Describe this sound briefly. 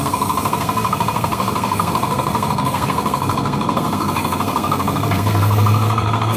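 A power tool running continuously with a fast, even rattling buzz.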